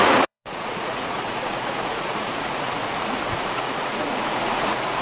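Whitewater of a fast stream rushing over rocks, loud and close. About half a second in it cuts off abruptly, then a quieter, steady rush of running water carries on.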